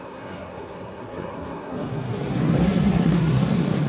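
A heavy diesel truck engine, a cab-over prime mover hauling a tipper trailer, comes in about halfway through and grows into a loud, steady low rumble. It is working under load, putting out black exhaust smoke as it pulls through a turn.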